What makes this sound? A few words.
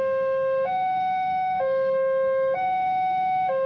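level crossing alarm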